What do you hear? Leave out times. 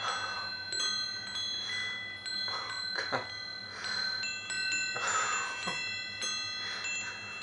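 Chimes ringing softly.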